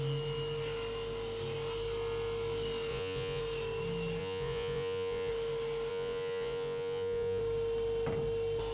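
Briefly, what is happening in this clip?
Table saw running and ripping wooden boat planks to width, a steady hum under the hiss of the blade cutting.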